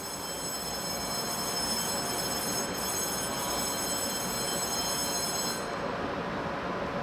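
Taiwan Railways EMU500 electric multiple unit standing at the platform, its onboard equipment running with a steady hum and a high whine that stops about five and a half seconds in.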